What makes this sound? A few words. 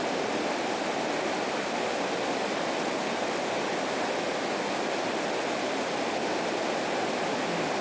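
waterfall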